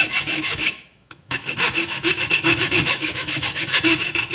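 Single-cut hand file stroking back and forth across the metal jaws of a pair of pliers clamped in a bench vise: a finishing pass to smooth the jaws. Quick, even rasping strokes, with a short pause about a second in.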